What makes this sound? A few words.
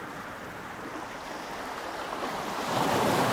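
ambient noise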